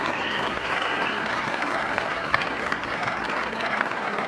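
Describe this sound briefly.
Audience applauding steadily, a dense patter of many hand claps.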